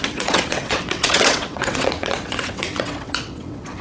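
A Hershey's Drops candy pouch being opened and handled: a quick, irregular run of crinkles and crackles from the packaging, thinning out near the end.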